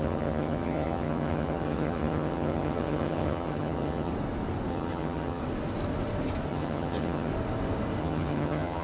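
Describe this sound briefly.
Police cruiser at high speed, heard from inside the car: steady engine, tyre and wind noise.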